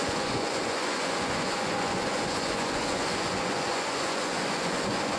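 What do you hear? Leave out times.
Boeing 777-200ER's twin jet engines running at taxi power.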